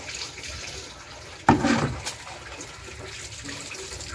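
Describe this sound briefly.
Water being poured over a cat in a wire cage and splashing onto the tiled floor, a steady running sound broken by a few brief sharp knocks.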